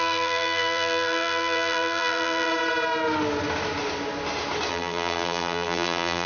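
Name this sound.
train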